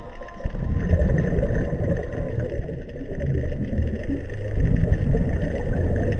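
Low, wavering rumble of water noise heard underwater.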